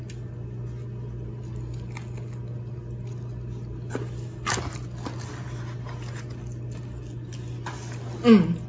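A person chewing crunchy fried food, with soft bite clicks a little before the middle and a short falling voiced 'mm' near the end, over a steady low hum.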